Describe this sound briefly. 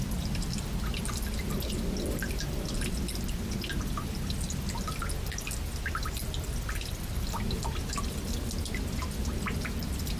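Really old gasoline dripping from a broken valve on an old generator into a plastic drain pan of pooled fuel.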